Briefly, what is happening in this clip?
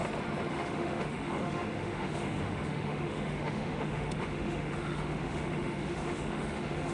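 Steady cabin noise of a Boeing 737-800 taxiing: the jet engines running at low power with a steady hum of several tones over the rumble of the airframe and wheels.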